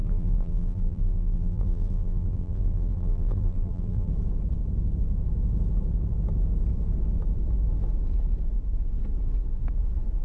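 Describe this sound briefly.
Toyota 4Runner V8 engine running while the truck drives, a loud steady low rumble.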